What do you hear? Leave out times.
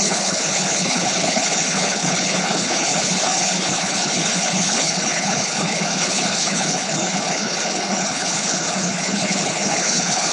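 V-22 Osprey tiltrotor running steadily on the ramp, a loud turbine-like hiss and whine with its rotors stopped while the proprotor blades fold.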